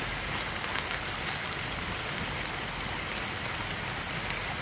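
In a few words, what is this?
sizzling food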